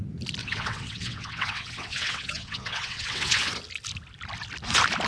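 Lake water splashing and dribbling as a person moves in it, irregular and uneven, with a louder splash near the end.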